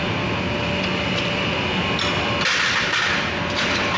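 Hand tools clattering and scraping on a scooter engine being taken apart, in a few short harsh bursts about two to three seconds in. A steady workshop hum runs underneath.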